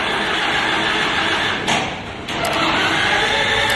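Massey Ferguson tractor's diesel engine running steadily after its rebuild, with a brief dip in level about two seconds in.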